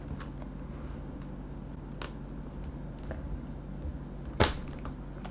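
Cardboard LEGO set box being handled and pushed open at its perforated thumb tabs: faint scattered taps and clicks, with one sharp snap about four and a half seconds in, over a faint steady hum.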